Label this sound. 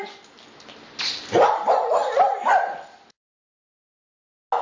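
dog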